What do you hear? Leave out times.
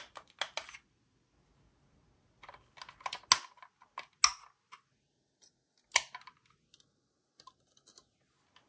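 Clear adhesive tape seals being peeled off a cardboard toy box.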